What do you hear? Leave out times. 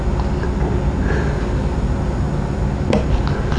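Short, sharp plastic clicks from a water pitcher's orange flip lid snapping on its own.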